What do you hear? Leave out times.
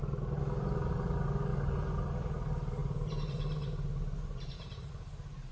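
African forest elephants rumbling in alarm after being startled.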